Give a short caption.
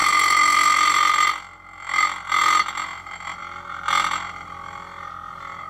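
Wiz-z-z-er friction-powered spinning top whirring on a plate.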